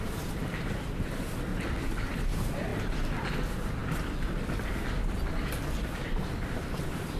Poschiavo, gehen durch den Ort
gehen durch den Ort von Poschiavo, die steinigen Häuser hallen, der italienische Flair des Graubündens tritt durch